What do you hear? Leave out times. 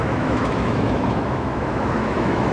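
City street traffic: cars passing over a steady low engine hum.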